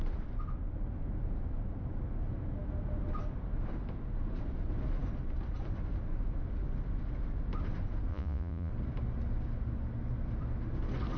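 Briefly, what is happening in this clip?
City bus in motion, heard from inside: a steady low rumble of engine and road noise.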